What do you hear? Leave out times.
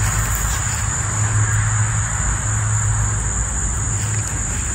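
Steady high-pitched insect chirring, like crickets, with a low steady hum underneath.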